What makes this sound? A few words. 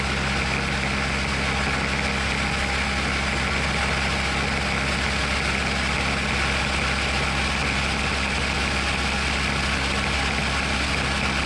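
light aircraft engine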